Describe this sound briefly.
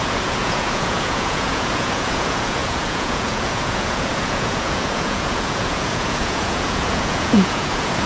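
Steady rushing of flowing water.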